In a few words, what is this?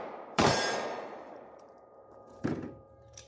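pistol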